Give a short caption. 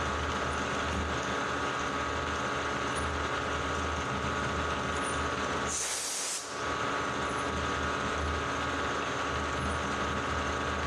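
Milling machine's 3/8-inch end mill cutting a slot through half-inch steel plate on one of several passes: a steady machining whine over a pulsing low rumble.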